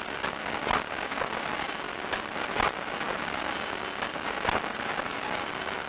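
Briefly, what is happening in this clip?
Textile mill machinery running.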